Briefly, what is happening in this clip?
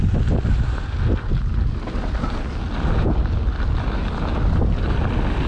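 Mountain bike descending a dirt trail: steady wind noise on the microphone over the tyre noise, with occasional knocks and rattles as the bike runs over bumps.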